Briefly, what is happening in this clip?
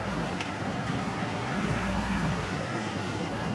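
A van's engine running at idle close by, a steady low hum over the noise of street traffic.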